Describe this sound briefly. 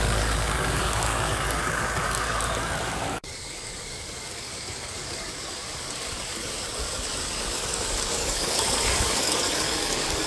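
Gauge One model trains running on outdoor track: a steady rumble and rattle of wheels on rail.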